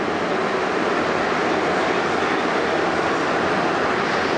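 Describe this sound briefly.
Montreal MR-73 rubber-tyred metro car running at speed through a tunnel, heard inside the car as a loud, steady rush of running noise.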